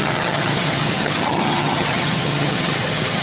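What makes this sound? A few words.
cat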